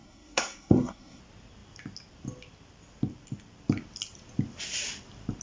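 A hand squeezing and mixing a wet flour-and-water dough in a glass bowl: a string of soft squelches and knocks, the loudest a deep knock about half a second in. About four and a half seconds in comes a brief rustle as flour is tipped in from a spoon.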